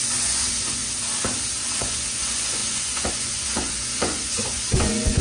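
Raw ground beef sizzling as it fries in a frying pan, with a steady hiss throughout. A spatula chops and scrapes it apart, giving light taps against the pan about every half second that come faster near the end.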